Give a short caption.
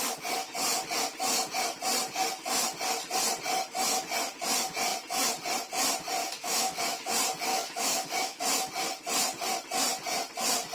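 Hand-operated floor pump worked in quick, even strokes, air rasping through it with each push and pull as it inflates a vinyl pool toy.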